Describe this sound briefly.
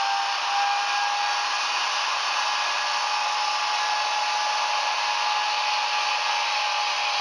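C-5B Galaxy's General Electric TF39 turbofan engines running on the ground: a steady, loud rush of jet noise with a whine on top.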